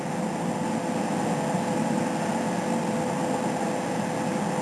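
Steady mechanical hum with a faint, constant whine running through it.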